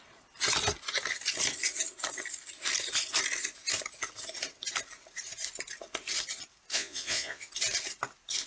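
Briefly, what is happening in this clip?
Paper rustling and crinkling in the hands as a paper lantern is pressed and glued together.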